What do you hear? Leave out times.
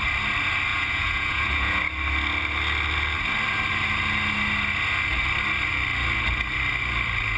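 A motor vehicle's engine running, its pitch slowly rising and falling as the speed changes, under a steady loud rush of wind and road noise.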